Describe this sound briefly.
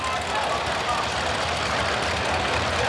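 Demolition derby cars' engines running under the overlapping chatter of a crowd.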